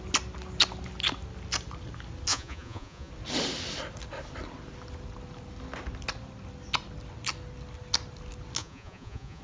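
An old Australian cattle dog licking a man's face and lips: about a dozen short, wet smacking clicks at an uneven pace, with one breathy sniff just under three and a half seconds in.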